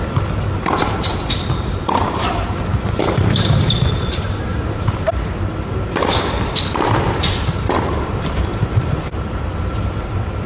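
Tennis balls struck by rackets and bouncing on an indoor hard court: a string of sharp hits about a second apart, mixed with short high-pitched sneaker squeaks on the court surface.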